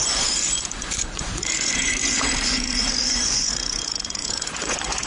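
Ultralight spinning reel being cranked by hand to retrieve a trout spoon, a rapid mechanical whirring tick that grows denser toward the end.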